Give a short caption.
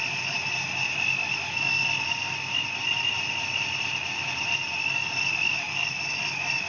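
Supercharged Chevrolet Camaro V8 with a centrifugal supercharger idling steadily on its first start after the supercharger build, a steady high whine riding over the engine's rumble.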